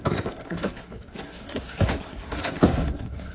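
Plywood crate lid with aluminum edge bracing being lifted off and handled: a series of wood-and-metal knocks and scrapes, the loudest about two and a half seconds in.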